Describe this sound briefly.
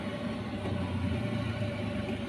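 Gas stove burner running with a steady rumble under a covered wok of noodles cooking in broth. A constant hum runs through it.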